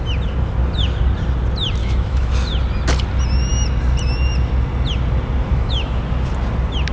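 Birds calling: many short, downward-sliding chirps and a few flat whistled notes, over a steady low rumble. One sharp click about three seconds in.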